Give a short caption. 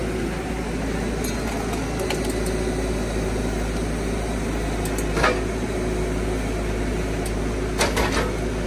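Bobcat T300 compact track loader's diesel engine running steadily with a held whine while its pallet forks lift and carry a walnut log.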